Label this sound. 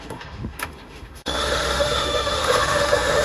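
drill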